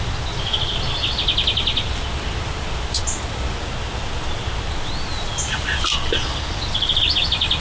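Small songbirds singing: a quick high trill about a second in and a run of high chirps near the end, over a steady low rumble, with a few faint clicks.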